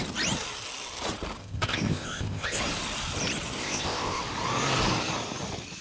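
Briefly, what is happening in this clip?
Traxxas XRT's Hobbystar 5692 1120kv brushless motor whining in several sharp rising sweeps as the throttle is punched, over a steady rush of tyres tearing through loose dirt.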